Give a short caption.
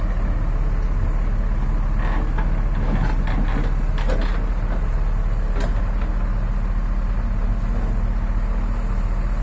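JCB backhoe loader's diesel engine running steadily under load as the backhoe digs. A few sharp clanks from the steel bucket striking stones cut through it.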